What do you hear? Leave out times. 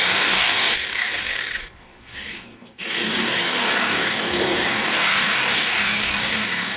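A power saw cutting through PVC vacuum pipe. It runs in two spells.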